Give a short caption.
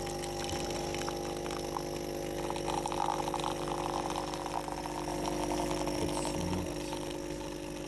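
Breville Nespresso capsule coffee machine brewing, its pump buzzing loudly and steadily as coffee pours into the mug.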